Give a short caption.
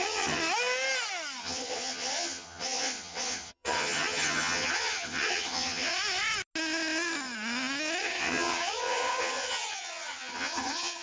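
Hobao RC buggy's small nitro glow engine revving up and down over and over as it is driven. It drops back to a steady idle between bursts, and the sound breaks off abruptly a few times.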